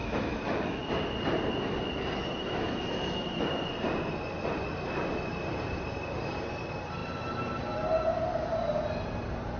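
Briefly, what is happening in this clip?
R160 subway train pulling into the station and slowing to a stop, its wheels rumbling and clattering over the rails with high, steady squeals that shift in pitch as it brakes.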